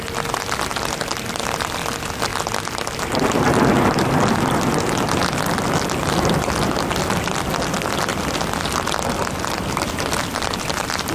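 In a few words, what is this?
rain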